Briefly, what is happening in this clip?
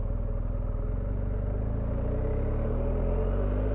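BMW R 1250 GS Rallye's boxer-twin engine pulling hard, its note rising steadily as the motorcycle accelerates, over a rush of wind and road noise.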